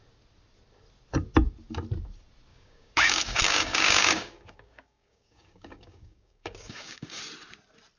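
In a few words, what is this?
impact wrench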